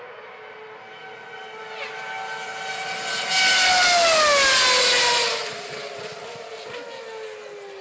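Formula 1 car's 2.4-litre V8 engine passing at high revs. It builds to its loudest about four seconds in, its pitch falling as it goes by, then fades away.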